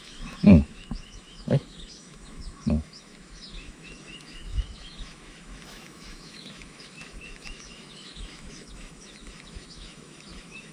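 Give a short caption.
Birds calling in the surrounding wetland: series of short high chirping notes, repeated over and over.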